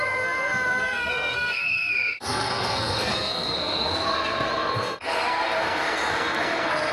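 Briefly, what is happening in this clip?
Live basketball game sound in a large gym.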